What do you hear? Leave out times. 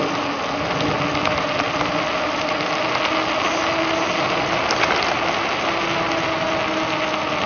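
Bicycle tyres rolling on a paved trail: a steady hiss with a hum that drifts slightly in pitch, and a few sharp clicks and knocks.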